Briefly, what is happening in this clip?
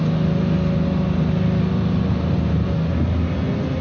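Diesel engine of a Demag AC 300 mobile crane running steadily while it works a heavy beam lift.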